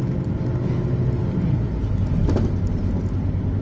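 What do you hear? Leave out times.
Mercedes-Benz Citaro articulated bus driving, its diesel engine and drivetrain heard from inside the bus as a steady low hum. The engine note rises and falls as it pulls.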